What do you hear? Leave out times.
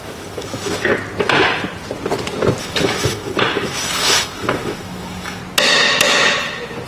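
Hand tools working bolts under a car: a 22 mm socket and wrench turning.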